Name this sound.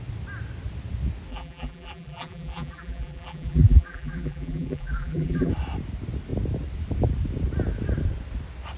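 bird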